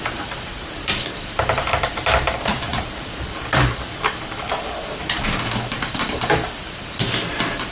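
Scattered light clicks and ticks of a small Phillips screwdriver backing out the screws that hold a laptop keyboard, with hands brushing the plastic keys. One sharper click about three and a half seconds in.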